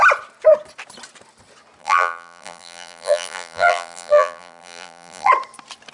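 German shepherd barking excitedly from inside a car's boot, eager to go to training: about eight sharp barks at uneven intervals. Near the end they give way to a steady hiss.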